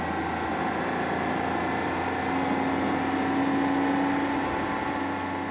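Porsche 997 Carrera S flat-six engine running at a steady cruise over tyre and road noise, swelling a little midway and starting to fade near the end.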